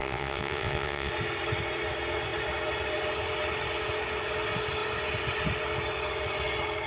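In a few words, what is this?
combine harvester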